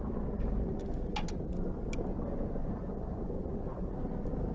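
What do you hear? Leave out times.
A bar of soap being carved with a small blade: irregular sharp clicks and scrapes as slices are cut away, over a steady low background hum.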